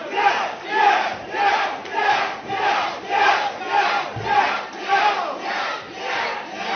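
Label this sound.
crowd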